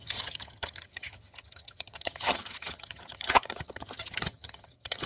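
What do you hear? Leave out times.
A 2019-20 Upper Deck Series 1 Hockey card pack being torn open, its wrapper tearing and crinkling in a run of irregular rustling bursts.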